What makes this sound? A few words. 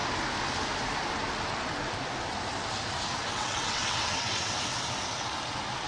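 wet road traffic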